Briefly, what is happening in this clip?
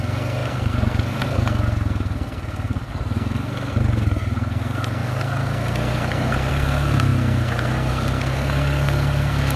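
Honda utility ATV's engine running steadily at low speed while the quad rides over a dirt and rock trail.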